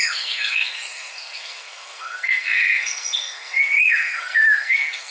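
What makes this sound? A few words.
bird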